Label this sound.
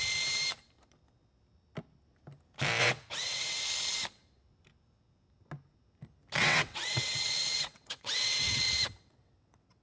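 cordless drill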